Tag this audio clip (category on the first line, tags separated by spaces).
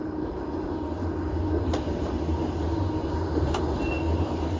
Sound effects > Vehicles
city field-recording Tampere traffic tram